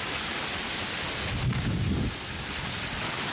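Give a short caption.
Heavy wind-driven rain of a severe thunderstorm, a loud steady hiss.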